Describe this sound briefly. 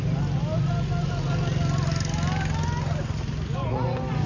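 Voices of people talking at a distance over a steady low rumble.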